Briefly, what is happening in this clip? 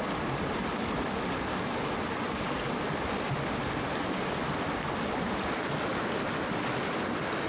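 Stream water flowing and rushing, a steady even noise whose tone and loudness shift abruptly a few times.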